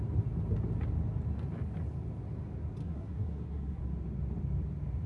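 Steady low rumble of a semi-truck's engine and road noise, heard from inside the cab while driving, with a few faint ticks.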